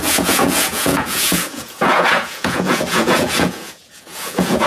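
Hand scrubbing the bottom of a laminated kitchen drawer during a first wash, in quick back-and-forth strokes with a gritty scratching rub, pausing briefly about four seconds in.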